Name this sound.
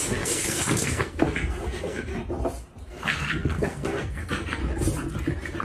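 dog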